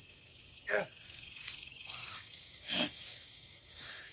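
Steady high chirring of a chorus of crickets and other night insects, with two brief short sounds about one and three seconds in.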